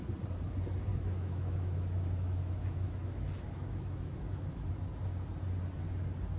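Steady low machinery hum of the LNG-fuelled ferry under way, with a constant wash of noise above it, heard inside the passenger deck.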